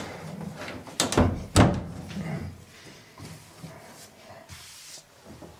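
A plastic tub-surround wall panel being pushed and handled at its corner: a few sharp knocks and thumps, the loudest about one and a half seconds in, then lighter taps and rubbing.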